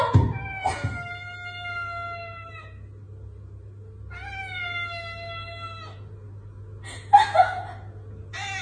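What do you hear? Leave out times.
Tabby cat meowing: three long, drawn-out meows.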